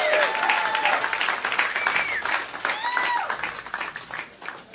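Theater audience applauding with a few whoops, the clapping thinning out and dying away near the end.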